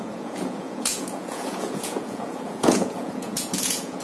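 Cardboard laptop box being handled and turned over on a tabletop: brief scrapes and rustles, with one heavier thump about three seconds in.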